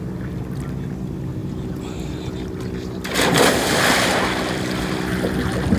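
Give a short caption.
A person jumping feet-first off a dock into a lake.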